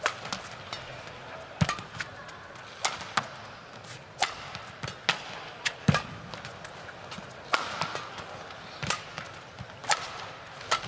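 A badminton rally: sharp hits of rackets striking the shuttlecock, coming about every second and sometimes in quick pairs, mixed with players' footfalls on the court.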